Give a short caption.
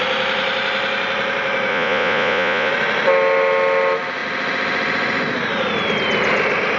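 Engine sound of an RC Liebherr 741 crawler dozer model, its pitch sinking and climbing again in several swells as it drives.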